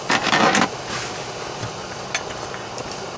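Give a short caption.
Camping cookware clinking and clattering as a lid and pot are handled.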